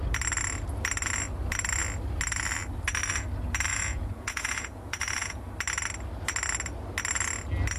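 Three empty glass bottles, each slipped over a finger, clinked together in a steady rhythm of about two clinks a second, each clink ringing briefly. A low steady rumble runs underneath.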